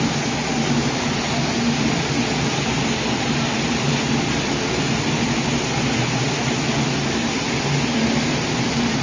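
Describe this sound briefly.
Heavy rain pouring steadily, a continuous hiss.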